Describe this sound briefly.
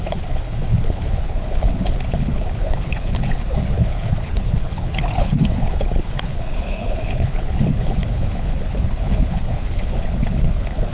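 Muffled underwater sound picked up by a camera in a waterproof housing while the diver swims: a low, uneven rumble of water moving past, with a few sharp clicks.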